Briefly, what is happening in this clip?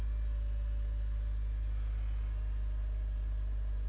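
BMW E46 330Ci's engine idling steadily, with the car's power soft top cycling open.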